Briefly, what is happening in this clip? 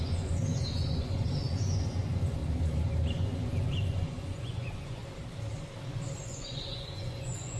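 Small birds chirping in scattered high calls over a steady low hum.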